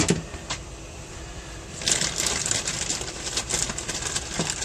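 A few light clicks, then from about two seconds in a continuous crinkling rustle of something being handled.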